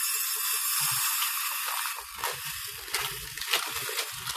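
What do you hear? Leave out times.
Tiny beads pouring from a cut piping bag onto a glass dish.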